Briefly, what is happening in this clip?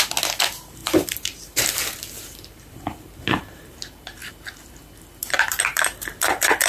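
A plastic spoon stirring a thick floury paste in a glass bowl.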